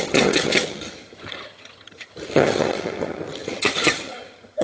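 Paintball markers firing: a rapid string of about five shots in the first second, then two more shots about four seconds in, with an echo off the metal walls of an indoor arena.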